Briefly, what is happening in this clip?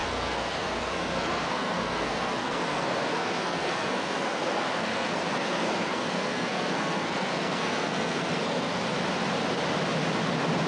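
Steady rush of a fast mountain river over rapids.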